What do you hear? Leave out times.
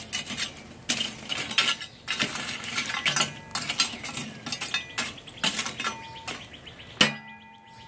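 Burning charcoal being raked and spread across the bottom of a steel charcoal kettle grill with a metal crawfish paddle: irregular clinks, knocks and scrapes of coals shifting and of metal on the kettle bowl.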